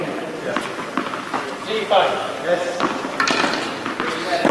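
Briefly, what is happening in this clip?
Tennis balls being struck by rackets and bouncing on an indoor hard court: a string of sharp, irregular hits and bounces echoing in a large hall.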